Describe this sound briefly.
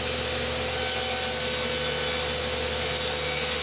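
Table saw running and cutting along the edge of a plywood door panel, a steady motor hum under a hiss of blade cutting wood.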